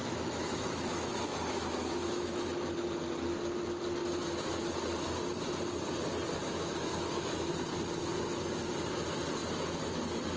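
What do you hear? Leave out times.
Yanmar AW70GV rice combine harvester running steadily while it cuts and threshes standing rice, its engine and machinery giving a loud, even drone with a constant hum.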